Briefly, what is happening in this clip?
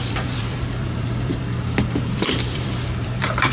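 Metal hand tools clinking: a steel locking hemostat and tweezers handled and set down on the workbench mat during soldering.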